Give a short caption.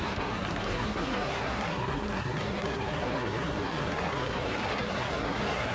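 Light aircraft in flight, heard from inside the cabin.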